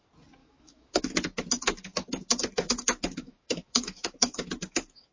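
Typing on a computer keyboard: a quick run of keystrokes that starts about half a second in, pauses briefly past the middle and stops shortly before the end.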